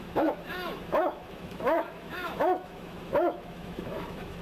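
Police K9 dog barking in a steady, repeated run, about one bark every three-quarters of a second.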